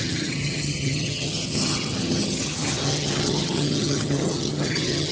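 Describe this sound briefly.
Several 230cc dirt bikes racing on a dirt track. Their engines rev up and down as the riders work the throttle through the course, and the overlapping pitches keep rising and falling.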